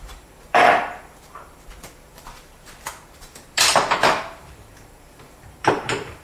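Kitchen dishes and utensils clattering on the counter: a handful of sharp clanks, each ringing briefly, spread through the stretch.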